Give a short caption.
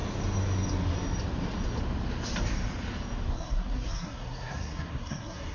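Heavy diesel logging trucks going by on a street.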